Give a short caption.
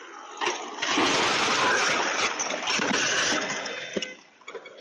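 Small airplane crashing into a car, heard through a doorbell camera's microphone.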